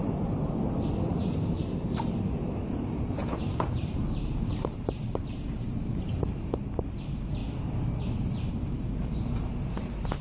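A husky puppy playing on a tiled floor: two quick runs of three sharp taps about halfway through, over steady background noise, with faint high chirps repeating.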